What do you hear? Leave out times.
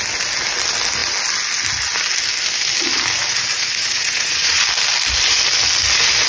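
Green beans sizzling in oil in a non-stick frying pan, a steady high hiss.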